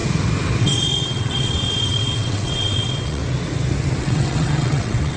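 Road traffic of motor scooters, motorcycles and auto-rickshaws passing close by, a steady low engine rumble. A high-pitched beep sounds three times in quick succession about half a second in.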